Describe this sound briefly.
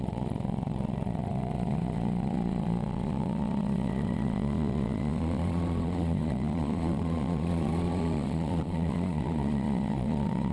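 An onboard go-kart's small engine running hard. Its pitch rises and falls as the kart accelerates and slows through the corners.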